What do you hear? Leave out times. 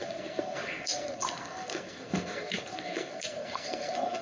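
Close-up chewing and biting of a mouthful of noodles and pork, with irregular short sharp clicks, such as a spoon against the bowl, several times.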